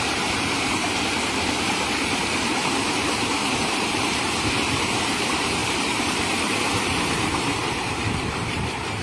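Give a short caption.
Solar-powered paddlewheel fish-pond aerator running, its paddles churning and splashing the water with a steady motor-like drone.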